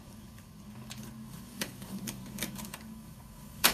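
Sharp clicks and clacks of hard plastic as hands work at the transit latch inside a Formlabs Form 3 resin printer: a loud click at the start, another about two seconds in and one near the end, with lighter ticks between.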